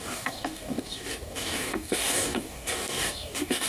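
Rubber air-intake hose of a Fiat Panda 900ie being handled and pushed onto the engine's injection unit: a string of short clicks, rubbery squeaks and rustles, busiest about two seconds in.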